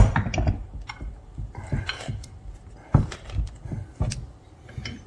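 Irregular metallic clicks and knocks from a copper pipe hanger being handled, clamped and bent in a bench vise. There is a quick cluster of them in the first second, then single knocks scattered through the rest.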